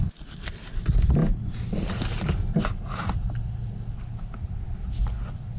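Low rumbling noise on the camera microphone, with scattered light clicks and brief rustles of handling.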